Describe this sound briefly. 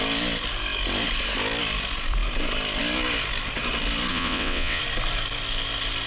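Dirt bike engine being ridden hard, revving up and down continually with the throttle and gear changes.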